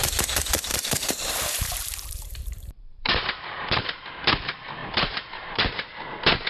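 Suppressed CMMG Banshee .45 ACP firing a rapid string of about ten shots, each a short sharp report. After a sudden cut about two and a half seconds in, a duller, slower run of shots follows, roughly two-thirds of a second apart.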